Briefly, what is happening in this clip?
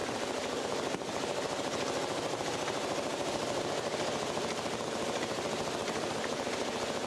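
Many machine guns firing at once from a firing line: a continuous din of overlapping automatic fire with no pauses.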